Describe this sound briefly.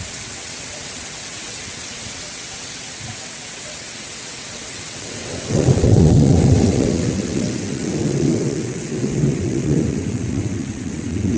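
Steady hiss of heavy rain.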